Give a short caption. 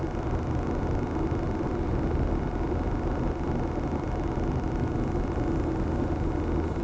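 A car driving at highway speed, heard from inside the cabin: steady engine and tyre-on-road noise.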